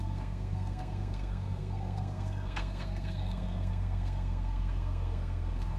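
Steady low motor hum, like an engine running without pause, with one sharp click a little under three seconds in.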